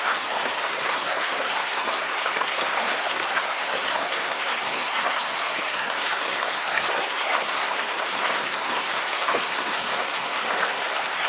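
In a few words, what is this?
running water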